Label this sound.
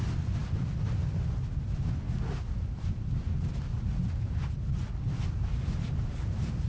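wind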